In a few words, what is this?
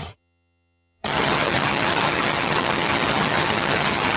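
waterfall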